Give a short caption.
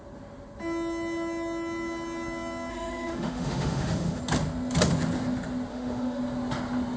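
Berlin U-Bahn F-type train at the platform.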